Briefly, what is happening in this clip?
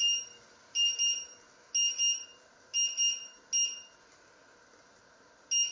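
A glass-top electric hob's control panel beeping.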